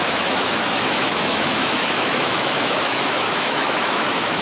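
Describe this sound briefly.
Rain falling steadily.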